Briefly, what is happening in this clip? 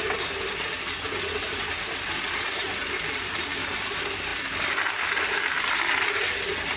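Tube ice tumbling out of a tube ice machine's discharge chute and clattering onto a pile of ice in a plastic basin, a steady rattle over the machine's running.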